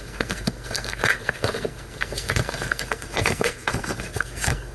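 Scissors snipping open a black plastic bag, with the bag crinkling as it is handled. Irregular sharp snips and rustles, the loudest about a second in and again past the middle.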